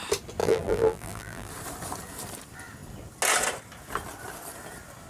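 Large plastic tarpaulin rustling and crackling as it is pulled and shaken, in several short loud bursts.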